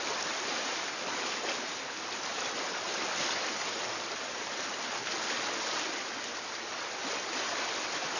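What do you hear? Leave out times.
Small rocky stream rushing over stones in white-water cascades: a loud, steady, even rush of water.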